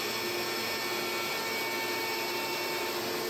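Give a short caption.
CNC-mounted DeWalt router spindle running steadily while milling a carbon fiber sheet, with the dust-collection vacuum running through its hose. The sound is a continuous hiss under several held whining tones that drop out and return as the cutting load shifts.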